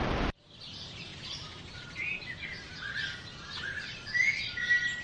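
A loud hiss of noise cuts off sharply about half a second in. Then birds chirp and call, many short overlapping whistled notes over a faint outdoor background.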